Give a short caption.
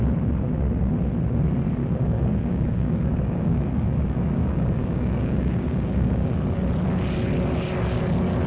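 Supermarine Walrus amphibian's Bristol Pegasus radial engine running steadily at an even level.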